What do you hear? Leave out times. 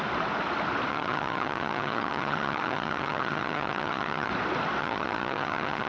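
Shallow creek running over a stony riffle, a steady, unbroken babble of water.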